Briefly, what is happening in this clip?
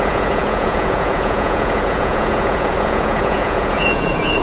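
Truck engine idling steadily.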